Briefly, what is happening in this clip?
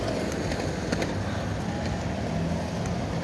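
Steady rumble of city street traffic, vehicles running by.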